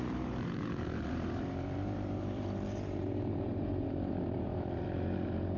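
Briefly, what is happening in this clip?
Off-road dirt bike engine running under way, its pitch rising and falling with the throttle as it is ridden along a trail.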